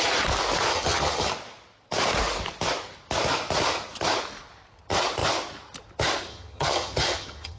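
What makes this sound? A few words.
handgun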